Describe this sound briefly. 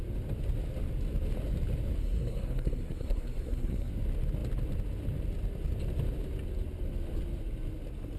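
4x4 vehicle driving slowly over a rough dirt trail, heard from inside the cab: the engine runs under a steady low rumble of tyres and suspension on the rocky surface.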